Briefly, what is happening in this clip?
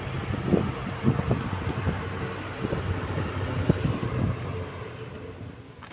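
Wind rumbling on a handheld phone's microphone, with footsteps and handling noise as someone walks over dirt and dry leaves.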